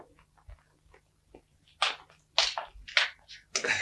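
A few faint soft knocks, then from about halfway a few short, breathy bursts of stifled snickering from men.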